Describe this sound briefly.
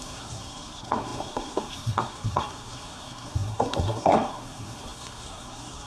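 Diced potatoes, carrots and bell pepper sautéing in oil in a metal wok: a light sizzle under the repeated scrapes and knocks of a wooden spatula stirring them against the pan.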